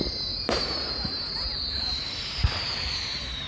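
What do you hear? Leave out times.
Fireworks going off in quick succession: many high whistles overlap, each one falling in pitch, among frequent sharp bangs and pops, a handful of them much louder than the rest. The sound starts after a brief moment of silence.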